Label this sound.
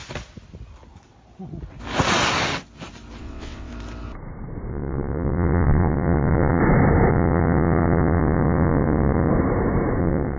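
liquid nitrogen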